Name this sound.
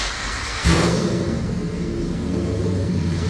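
truck engine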